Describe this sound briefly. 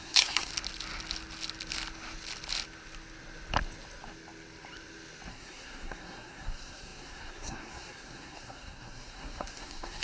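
Rushing water and spray around a banana boat being towed at speed, over the steady drone of the towing speedboat's engine, with scattered knocks.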